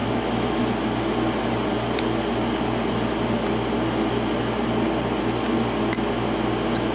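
A few faint, sharp metal clicks from a hook pick lifting and setting the pin tumblers of a seven-pin Lockwood door lock cylinder under light tension, over a steady background hum.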